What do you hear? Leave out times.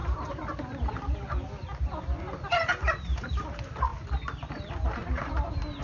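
A flock of chickens clucking continuously as they crowd around a feeder.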